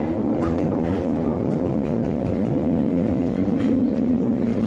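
London Underground Bakerloo line 1972 Stock tube train running, heard from inside the carriage: a steady, loud rumble with a low hum and a few faint ticks from the wheels on the rails.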